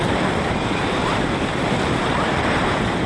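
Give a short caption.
Steady rush of wind over the microphone of a camera mounted on a Parrot Disco fixed-wing drone gliding with its motor off.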